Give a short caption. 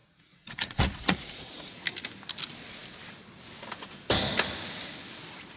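Clicks and thumps from the driver's door and interior trim of a Toyota Avanza being handled.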